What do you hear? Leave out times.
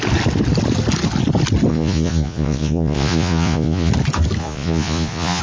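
Wind buffeting the microphone aboard a small boat at sea: a loud, gusty rumble with water noise beneath it.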